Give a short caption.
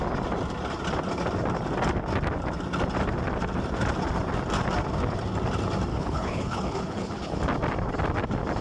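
Arrow suspended roller coaster train running along its steel track.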